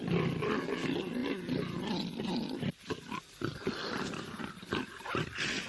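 A mating pair of leopards calling loudly, a run of harsh growls and snarls. There is a short break about two and a half seconds in, and the calls stop about five and a half seconds in.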